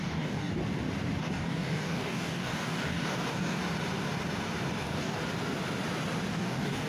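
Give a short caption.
A Newag Gama 111Ed electric locomotive passes close by.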